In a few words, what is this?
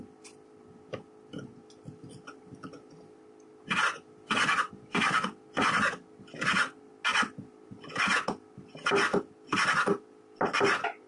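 knife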